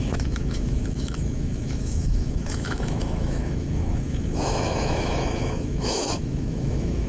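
Small clicks and handling noises from a spinning rod and reel, then a soft rush and a short, louder rush about six seconds in, over a steady high-pitched whine.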